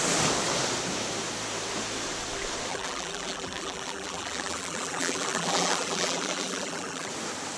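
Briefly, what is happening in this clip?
Small sea waves washing in over a rocky shore.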